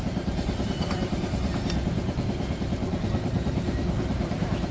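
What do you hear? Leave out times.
A motor engine running steadily, a constant low drone, with a few faint clicks.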